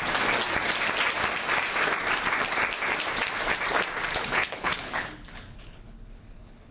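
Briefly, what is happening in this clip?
Audience applauding.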